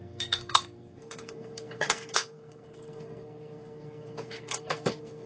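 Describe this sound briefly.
Clean dishes being handled and put away: plastic food containers and glassware knock and clink in scattered sharp clicks, with the light metallic clink of a canning lid.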